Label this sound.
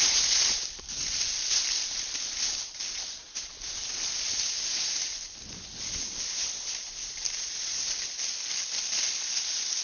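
snowboard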